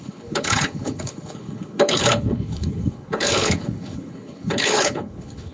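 A ratcheting spanner on a rusty Land Rover Defender 110 tow bar bolt, clicking in four short bursts about a second and a half apart as the bolt is worked loose.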